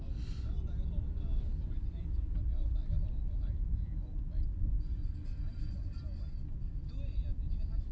beijing, taxifahrt
beijing cityscape - taxi driving in the city is normal, because distances are far - this is one of 70.000 cabs driving around daily
project: social ambiences/ listen to the people - in & outdoor nearfield recordings